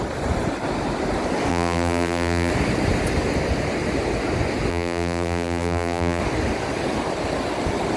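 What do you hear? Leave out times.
Ocean surf breaking and washing up onto a sandy beach: a steady, continuous rush of waves.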